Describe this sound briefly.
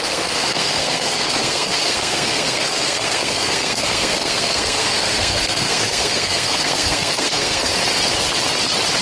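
Heavy rain falling steadily, an even hiss that stays the same throughout.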